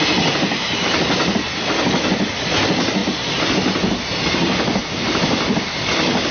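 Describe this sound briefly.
Freight train container wagons passing at speed, their wheels crossing rail joints in a fast, rhythmic clickety-clack.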